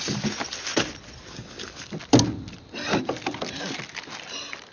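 Hands and small objects knocking and shuffling on a hard surface, with one heavier thump about two and a half seconds in.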